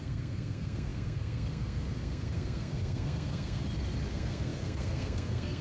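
Steady low outdoor rumble of background noise, with a few faint short high-pitched calls in the second half.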